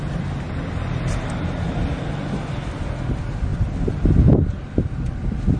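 A steady low engine hum with a swell of road noise in the middle, like a vehicle going by, and a few rough gusts of wind on the microphone near the end.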